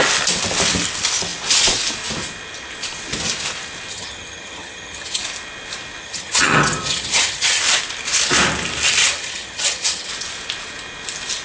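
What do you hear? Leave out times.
Kittens scampering and pouncing on a hard floor: irregular pattering, scrabbling and scuffing of small paws, with occasional thumps.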